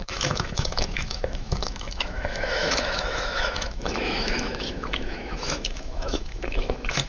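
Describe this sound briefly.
Close-miked chewing and wet mouth sounds of someone eating braised beef bone marrow: irregular smacks and sharp clicks, over and over.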